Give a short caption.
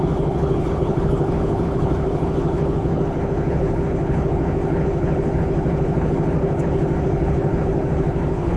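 Large insert face mill on a CNC mill taking a heavy, .300-inch-deep cut in 500 Brinell hardened steel plate: a loud, steady machining hum with a fast, even rattle of the inserts striking the steel.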